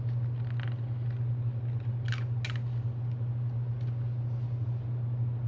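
A steady low hum throughout, with faint paper rustling and two sharp ticks a fraction of a second apart a little before the middle, as a paper planner sticker is peeled from its backing and pressed down onto a planner page.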